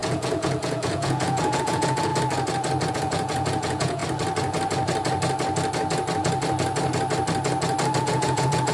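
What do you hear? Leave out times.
CNY E900 computerized embroidery machine stitching a design, with its new motor fitted: fast, even needle strokes over a motor whine that steps up and down in pitch several times.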